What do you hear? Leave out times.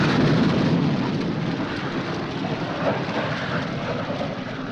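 An overturned lorry exploding.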